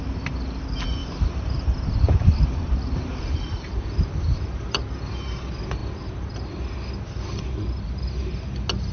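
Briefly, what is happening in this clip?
Insects chirping in a fast, even, high-pitched pulse, over a low background rumble, with a few short clicks.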